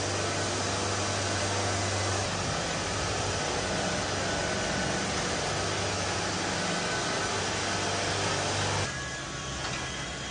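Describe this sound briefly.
Kubota DC70H combine harvester's diesel engine running steadily with a deep drone, as the machine is driven up onto a flatbed truck.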